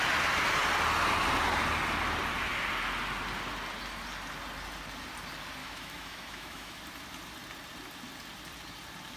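Road traffic noise: a passing vehicle's tyre hiss, loudest a second or two in and fading away over several seconds, over a steady low rumble.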